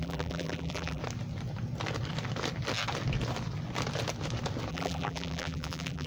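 Plastic poly mailer crinkling and crackling as it is handled and pulled open by hand, busiest and loudest about two and a half seconds in.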